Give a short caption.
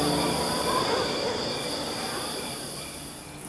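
Crickets chirping steadily.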